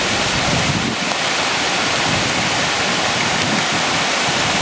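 A steady, even rushing noise that does not change, most of it high-pitched hiss.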